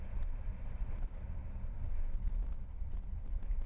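Heavy wind noise on a helmet-mounted camera microphone during a fast downhill mountain-bike descent, with the tyres rolling over dirt and loose rock and a few small knocks and rattles from the bike.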